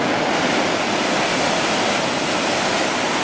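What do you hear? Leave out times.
Heavy winter storm surf: waves breaking and whitewater churning, a steady wash of water noise with no let-up.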